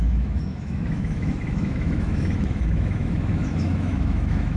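Low rumbling background noise that swells three times, with a few faint short high chirps; it cuts off abruptly at the end.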